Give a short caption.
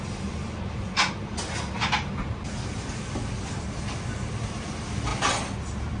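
Steady low hum of kitchen ventilation under about half a dozen short knocks and clacks of plates and utensils being handled on a steel counter.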